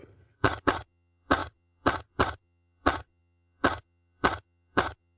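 Row of dominoes toppling, each block knocking into the next: about ten short, sharp knocks at uneven intervals, with dead silence between them.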